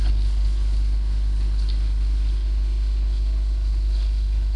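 Steady, loud electrical mains hum at about 50 Hz with a stack of evenly spaced overtones, carried on the recording, with a couple of faint clicks.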